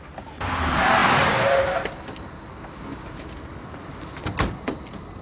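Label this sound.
car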